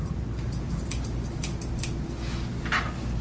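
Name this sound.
scissors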